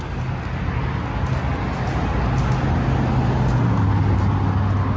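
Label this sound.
motor drone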